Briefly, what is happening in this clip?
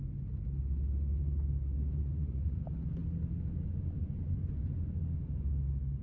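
Scania coach's diesel engine and drivetrain heard from inside the passenger cabin.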